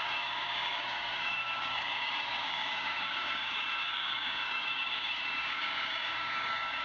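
H0-scale model of a Santa Fe EMD GP30 diesel locomotive running along the track: a steady, thin-sounding diesel engine sound from its onboard sound decoder, mixed with the model's running noise on the rails.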